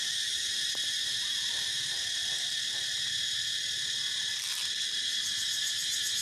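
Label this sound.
insects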